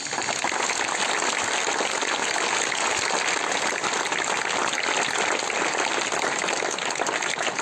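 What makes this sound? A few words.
applause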